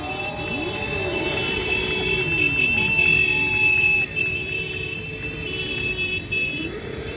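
Motorcycle engines passing on the street below, revving and dropping in pitch several times as they ride by, with a steady high tone underneath.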